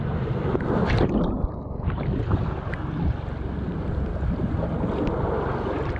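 Gusty wind buffeting the microphone over the wash of waves against the pier, with small splashes and ticks of water on the wet mesh grating.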